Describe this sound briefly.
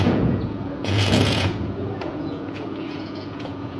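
Stick (arc) welder making short tack welds on steel rod scrollwork: three brief bursts of crackling arc.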